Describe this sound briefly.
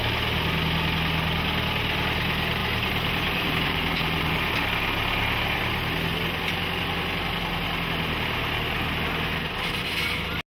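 Mercedes-Benz Unimog U 5023's four-cylinder diesel engine running steadily at low revs as the truck crawls over rocks.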